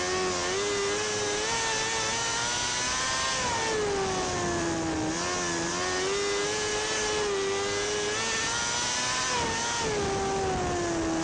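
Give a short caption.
Winged micro sprint car's motorcycle-derived engine at racing speed on qualifying laps.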